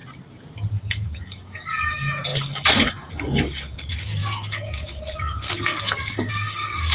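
Baby macaques giving high-pitched squealing cries, one clear drawn-out squeal about one and a half seconds in and shorter cries later. A sharp knock sounds just after two and a half seconds in.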